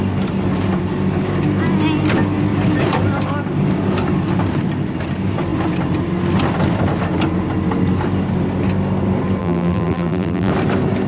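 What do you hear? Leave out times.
Auto-rickshaw engine running steadily as the three-wheeler drives, heard from inside its open cabin, with scattered clicks and knocks over the drone.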